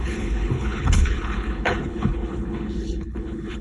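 A few light knocks over a low room hum, the strongest about a second in and two smaller ones shortly after: handling noise from the cell phone being moved around.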